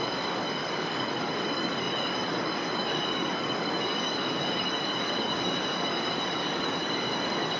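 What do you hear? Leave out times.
Steady drone of a tropical forest insect chorus: several unbroken high-pitched tones held over an even rushing hiss.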